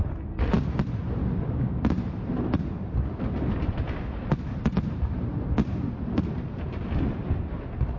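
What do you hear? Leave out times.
Castillo fireworks show by Pirotecnia Martí.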